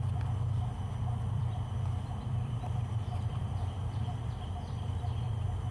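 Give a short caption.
Steady low rumble of distant road traffic, with faint steady high-pitched tones above it.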